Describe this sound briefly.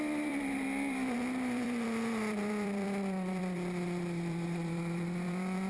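BMW S 1000 RR inline-four superbike engine, tuned with an Alpha Technik engine kit, running hard on track.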